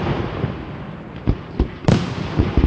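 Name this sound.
fireworks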